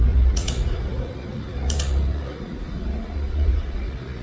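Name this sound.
click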